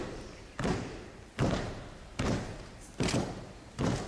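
Group of haka performers slapping their bodies in unison: six sharp slaps, a little under a second apart, each echoing in the large hall.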